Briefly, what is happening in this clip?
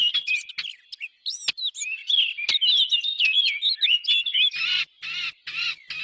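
Eurasian blackcap singing: a fast, continuous warble of high twittering notes, broken by brief pauses.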